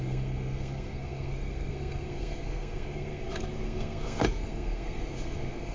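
Steady engine and road noise heard inside a moving car's cabin. The low engine hum eases a little after three seconds in, and a single sharp click sounds about four and a half seconds in.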